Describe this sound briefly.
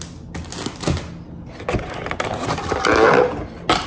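Plastic packaging crinkling and rustling in irregular bursts as a keyboard and its accessories are unwrapped and lifted from a cardboard box.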